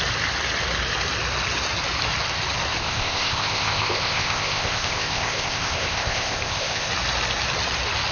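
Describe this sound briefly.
Water fountain running: a steady, unbroken splash of falling water.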